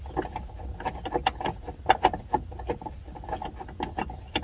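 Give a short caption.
A 3/16 Allen key turning in the top bolt of an aluminum grab handle, making irregular small metal clicks and ticks with a few sharper clicks among them. The key sits loose in the bolt head and moves around as it turns, which the installer takes to mean it may be the wrong, non-metric size.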